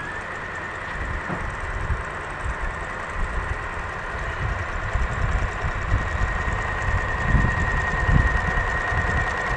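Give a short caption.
Juki HZL-7800 computer sewing machine sewing a decorative stitch.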